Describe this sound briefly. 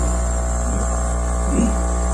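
Arno Nescafé Dolce Gusto coffee machine's vibratory water pump running with a steady electric buzz, pumping hot water through the machine. It gives only a little water, the sign of a partly blocked pump or water path.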